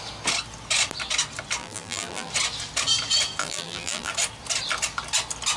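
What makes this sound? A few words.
ratchet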